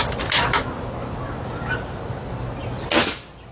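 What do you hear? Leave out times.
Four shots from an Umarex Gauntlet .22 pre-charged pneumatic air rifle, each a sharp crack.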